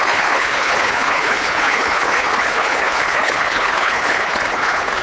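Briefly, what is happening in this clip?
Audience applauding in a concert hall, steady and loud.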